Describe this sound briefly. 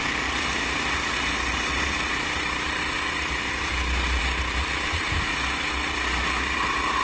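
Go-kart's small engine running steadily under way, heard from on board, with a heavy low rumble.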